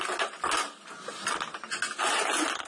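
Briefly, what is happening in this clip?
Metal clanking, knocking and scraping as an old washing machine is pried and unbolted apart with hand tools.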